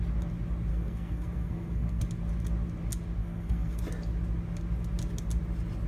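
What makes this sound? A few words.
screwdriver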